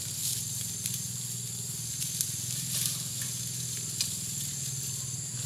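Dry oil palm fronds rustling and crackling as they are dragged and piled, in scattered short crackles, over a steady low hum.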